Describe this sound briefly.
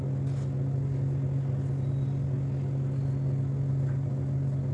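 Steady low hum of a running motor or fan, even in pitch and level throughout.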